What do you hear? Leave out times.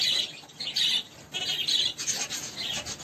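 Red-rumped parrots chirping and twittering with many quick, high, repeated calls that come in clusters through the whole stretch.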